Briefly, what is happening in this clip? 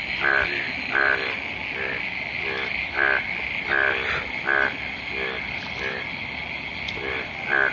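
Frogs croaking.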